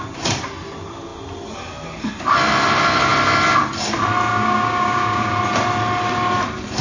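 Cricut Maker cutting machine running, its motor whining steadily. The whine stops for about two seconds half a second in, then runs again in two passes before stopping near the end, with a short click at some of the starts and stops.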